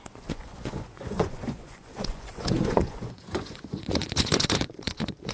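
Irregular knocks, thumps and rustling from a trout being reeled in and handled in a fishing boat, with a short noisy rush about four seconds in.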